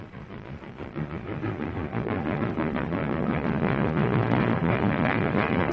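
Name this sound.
steam train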